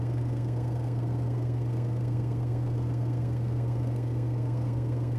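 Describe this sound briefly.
ACME Engineering & Manufacturing Corp. ceiling exhaust fan running, a steady low hum with the whir of the fan over it.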